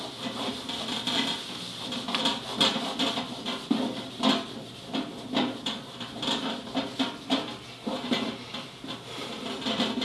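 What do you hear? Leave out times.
Handheld whiteboard eraser rubbing across a whiteboard, wiping off marker writing in an irregular run of scrubbing strokes.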